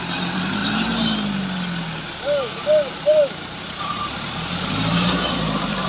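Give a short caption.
Lifted off-road pickup's engine revving up and easing off again and again as the truck crawls through mud and tall grass on big mud tyres.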